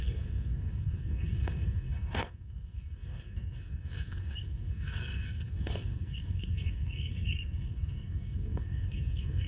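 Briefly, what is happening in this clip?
Steady high-pitched insect buzz over a low steady rumble, with scattered clicks and rustles as a fishing net is handled.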